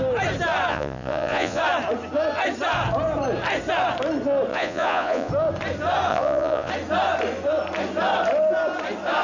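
Mikoshi bearers chanting together as they carry the portable shrine, many voices shouting short calls in a steady rhythm.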